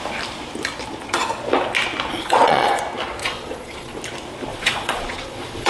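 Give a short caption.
Metal spoons clinking and scraping against ceramic bowls and plates during a meal: a scatter of short, separate clinks and taps.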